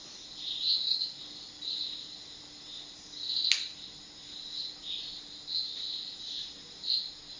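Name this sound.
insect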